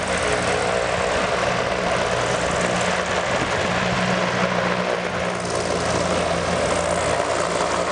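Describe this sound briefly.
Zeppelin NT airship flying low overhead: the steady drone of its piston engines and propellers.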